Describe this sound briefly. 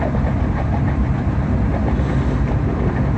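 Steady low rumble of background noise, with a few faint clicks scattered through it.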